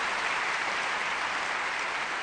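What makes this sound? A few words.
audience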